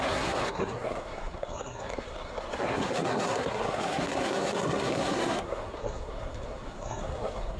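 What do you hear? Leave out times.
Chevrolet SUV driving slowly over loose rock and gravel: the engine runs with the tyres crunching over stones, in two louder passes that each cut off suddenly.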